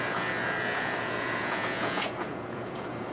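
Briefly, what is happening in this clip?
Corded adjustable electric hair clipper buzzing steadily as it cuts a mannequin's hair.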